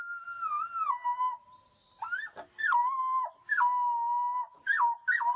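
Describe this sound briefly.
Two wolf pups howling together. One long falling howl comes first.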